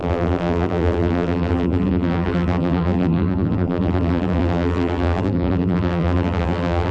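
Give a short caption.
Freefall wind rushing over a skydiver's camera microphone: a loud, steady roar of noise, with a few short dips in the hiss.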